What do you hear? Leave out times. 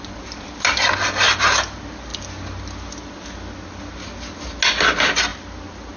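Knife slicing raw chicken breast on a glass baking dish.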